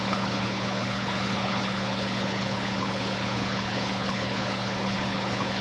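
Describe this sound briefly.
A small metal lathe's electric motor running steadily, a constant hum with a whir over it. The dial indicator reading changes as the lathe runs.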